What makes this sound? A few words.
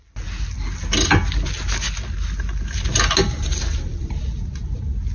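ratchet wrench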